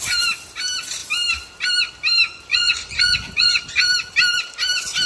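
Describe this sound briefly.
Farmyard fowl calling over and over.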